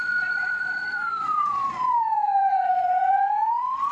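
Fire truck siren wailing loudly: one high steady tone that slowly falls in pitch and then rises back again. It cuts out for an instant just at the start.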